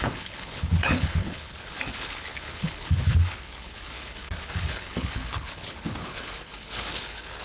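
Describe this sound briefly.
Clear plastic food-prep gloves crinkling and rustling as hands toss and squeeze shredded chicken with sliced banana flower on a plate, with a few soft knocks.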